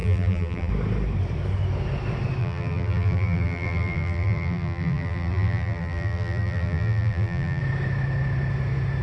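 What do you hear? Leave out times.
Charter fishing boat's engine running steadily, heavy at the low end.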